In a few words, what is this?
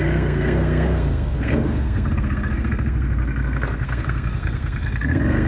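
engine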